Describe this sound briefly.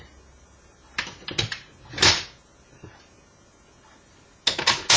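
Scattered sharp clicks and taps in small clusters.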